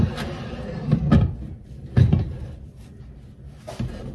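A heavy pot with a glass lid being lifted off a glass stovetop and set down, giving about four knocks and clunks, the loudest about two seconds in.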